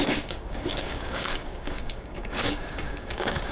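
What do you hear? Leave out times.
Utility knife slicing packing tape on a small cardboard box, and the cardboard flaps being cut and pulled open: a run of irregular scratches, rips and rustles.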